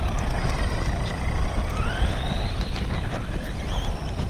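Small electric RC car motor whining, its pitch rising sharply about two seconds in and then easing off, over a steady low rumble of wind and tyres on rough asphalt, with scattered small ticks.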